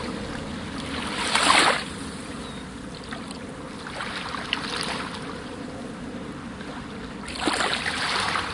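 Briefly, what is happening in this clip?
Waves lapping against the pier in a steady wash of water, with several short louder splashes.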